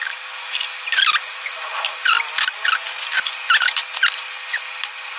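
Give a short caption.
Hands scooping cocopeat and vermicompost potting mix in a plastic tub, the crumbly mix and fingers scraping against the plastic in short, irregular scratchy rustles.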